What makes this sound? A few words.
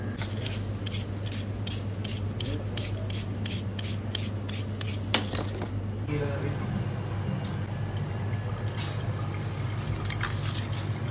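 knife chopping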